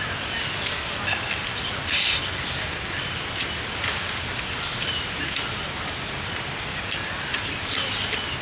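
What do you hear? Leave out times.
Hand screwdriver turning screws into a Yamaha Badger engine cover: scattered small metallic clicks and ticks of the tool on the screws and casting.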